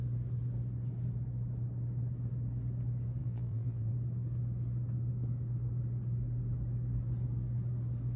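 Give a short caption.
Steady low hum with an even hiss over it: the machine room tone of a shop, such as refrigeration or ventilation.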